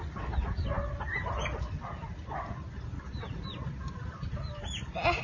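Chickens clucking: several short, falling calls scattered through.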